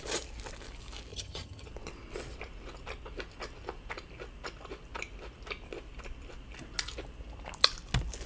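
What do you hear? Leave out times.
Close-miked eating of grilled corn on the cob: steady chewing and crunching with many small wet mouth clicks.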